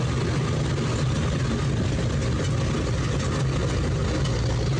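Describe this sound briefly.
A passenger jeepney's diesel engine running steadily, with road and cabin noise, heard from inside the open-sided passenger compartment as a loud, even drone.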